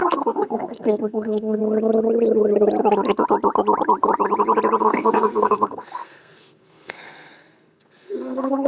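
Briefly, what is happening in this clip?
A person gargling.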